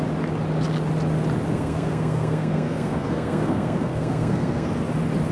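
Steady city street traffic noise: a constant rumble of passing vehicles with a low, even hum running under it.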